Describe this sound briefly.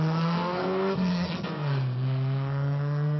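Mitsubishi Colt four-cylinder engine through a Magnaflow aftermarket muffler, accelerating hard away through the gears.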